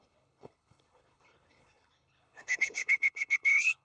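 A high-pitched animal call: a rapid run of about nine short notes lasting just over a second, its pitch rising at the end, coming about two and a half seconds in.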